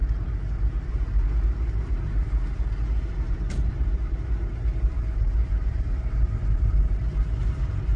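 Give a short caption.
Car driving on a winding road, heard from inside the cabin.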